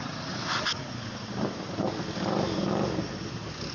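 ATV engine running as the quad wades through a deep mud hole, churning and splashing muddy water. A sharp thump about a second in, then uneven louder surges of engine and sloshing water between about one and a half and three seconds in.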